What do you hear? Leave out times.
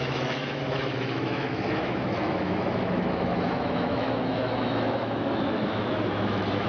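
Airbus A400M's four TP400 turboprop engines and eight-bladed propellers drone loud and steady as the aircraft flies low overhead in a formation pass. The propeller tones drop in pitch as it goes by.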